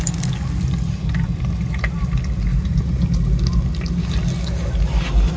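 A cat eating wet food from a bowl: faint, scattered chewing and smacking clicks over a steady low hum.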